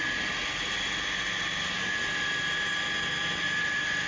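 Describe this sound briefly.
Electric rotary polisher with a foam pad running at a steady speed, its motor giving a steady whine as the pad buffs scratches out of the paint on a motorcycle fuel tank.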